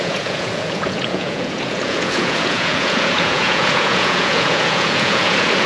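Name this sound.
stream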